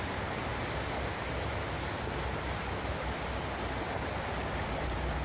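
Steady hiss of light rain, with scattered faint drip ticks; it cuts off suddenly near the end.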